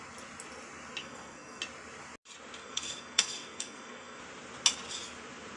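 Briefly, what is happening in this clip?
A spoon and fork clinking and scraping against a plate and bowl while eating, a few sharp clinks.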